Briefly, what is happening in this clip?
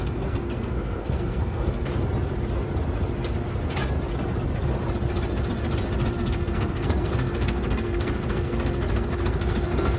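Steam road locomotive under way, heard from its driver's platform: a loud, steady mechanical running noise with a constant hum.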